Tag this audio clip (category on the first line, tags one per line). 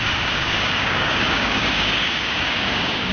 Sound effects > Vehicles
field-recording
car
drive
automobile
rainy
vehicle